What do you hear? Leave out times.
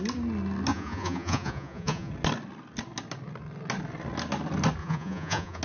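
Two Beyblade Burst spinning tops clashing in battle: repeated sharp clicks and knocks at irregular intervals as they hit each other, over a steady low hum.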